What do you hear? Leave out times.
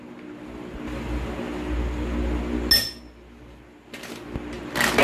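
Kitchenware clinking.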